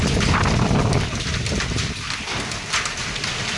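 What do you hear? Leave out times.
Storm wind gusting hard and buffeting the microphone with a deep rumble, over a dense patter of rain on surfaces.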